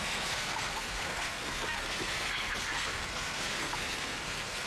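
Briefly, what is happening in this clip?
Steady rush of river water, with short bird calls here and there.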